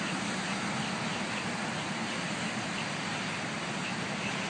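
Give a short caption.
Steady outdoor background noise.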